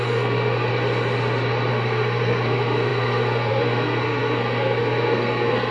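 CB radio speaker carrying an incoming transmission with no voice on it: a steady hiss of static over a low hum. It cuts off abruptly with a click near the end, as the transmission drops.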